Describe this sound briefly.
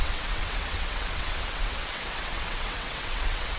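Steady hiss of a small stake-mounted micro-sprinkler spraying water, with a thin high steady tone over it and some low rumbling.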